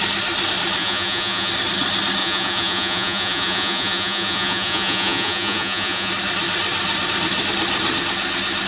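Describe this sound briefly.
Lego Technic electric motor driving a mechanism of plastic universal joints and axles, running with a steady whir.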